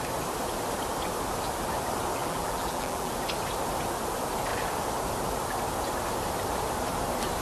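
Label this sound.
noise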